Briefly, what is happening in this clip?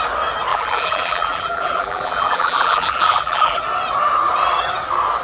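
A large flock of white laying hens clucking and calling all at once, a steady din of many overlapping calls.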